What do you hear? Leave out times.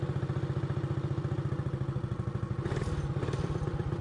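Realtree RT200 mini bike's 196cc single-cylinder four-stroke engine, with a custom-made exhaust, idling steadily at an even, rapid pulse.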